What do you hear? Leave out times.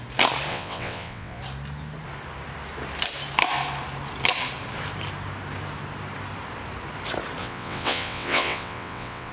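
Shamshir sabres and bucklers clashing in sword-and-buckler sparring: two dozen or so sharp, irregular clashes, some in quick pairs and some ringing briefly.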